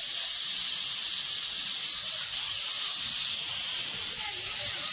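1970-built Severn Lamb miniature steam locomotive's open cylinder drain cocks blowing steam: a loud, steady hiss that starts suddenly. The open cocks clear condensed water from the cylinders.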